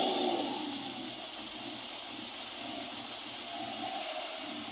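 Insects shrilling steadily in a high, unbroken drone, over a faint low rumble.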